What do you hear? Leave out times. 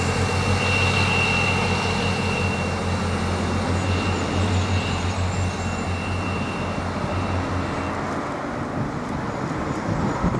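Irish Rail 29000 class diesel multiple unit pulling away under power.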